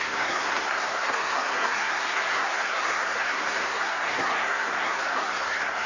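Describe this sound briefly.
Audience applauding steadily.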